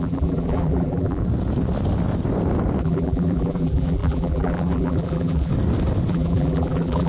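Wind buffeting the microphone: a loud, steady low rumble that runs on without a break.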